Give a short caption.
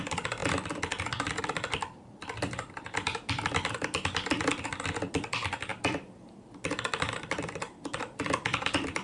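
Fast, continuous typing on a mechanical keyboard with Cherry MX Brown switches: a dense stream of key clacks, broken by a few short pauses.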